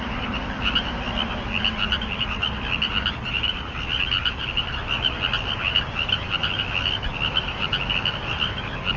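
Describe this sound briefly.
Frogs calling in a dense chorus: a steady, rapid trilling at one high pitch, many calls overlapping without a break.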